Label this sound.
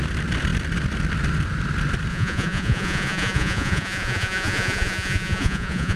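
wind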